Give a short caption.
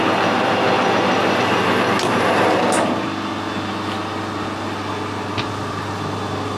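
Metal lathe running and turning a long, unsupported steel shaft with a high-speed-steel tool.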